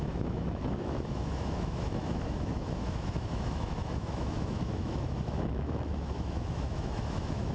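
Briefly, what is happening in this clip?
Steady rush of wind and road noise from a Kawasaki ZZR 1400 motorcycle being ridden at speed, with heavy low wind buffeting on the microphone and no clear engine note standing out.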